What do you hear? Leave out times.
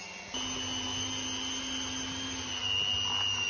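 Electric hand mixer running steadily with its beaters in chocolate cake batter in a stainless steel bowl, a constant motor whine.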